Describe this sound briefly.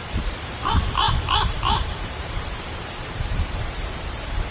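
Crickets chirping in a dense, steady, high-pitched trill.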